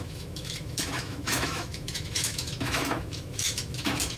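Pens and other small hard items in a kitchen drawer being handled and sorted, a string of scattered light clicks and clatters.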